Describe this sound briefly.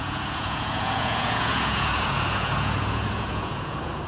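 A road vehicle driving past.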